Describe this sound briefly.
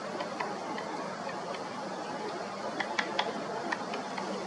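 Female great spotted woodpecker pecking at a cone wedged in a crevice of a tree trunk to get at the seeds. The taps are sharp and irregular.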